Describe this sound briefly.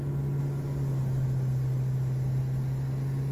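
Outboard motor of a small aluminium fishing boat running steadily at speed, a constant engine drone with water and wind rushing past the hull.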